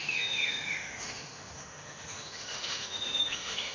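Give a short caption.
Birds chirping in short, repeated notes and quick falling runs over a steady high-pitched drone of insects.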